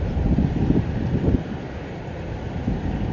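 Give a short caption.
Passenger train coaches passing close at speed, steel wheels clattering over the rail joints amid loud rushing noise.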